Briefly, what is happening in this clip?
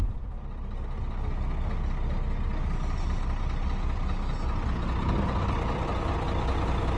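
Flatbed tow truck's diesel engine idling with a steady low rumble, opening with a short sharp burst of noise.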